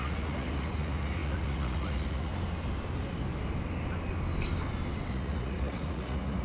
Berlin, Marx-Engels-Forum - Marx and Engels leaving
workers lifting Friedrich Engels from his place at Marx-Engels-Forum. because of the planned new subway U5, Marx and Engels have to move about 150m to a temporary home. at this place, they will look straight west instead of east as before. many journalists are present.
Berlin, Deutschland, 7 September 2010, ~13:00